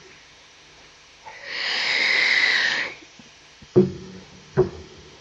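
A long breath blown out into a close microphone, lasting about a second and a half, then two short knocks about a second apart near the end.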